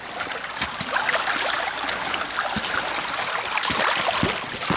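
A small woodland stream trickling and gurgling over rocks, with a few sharp clicks near the end.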